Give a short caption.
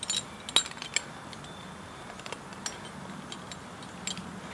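Metal climbing hardware clinking, carabiners and a rescue-eight descender knocking together as the rope is wrapped onto the descender to rig a descent: scattered light clicks and clinks, in small clusters.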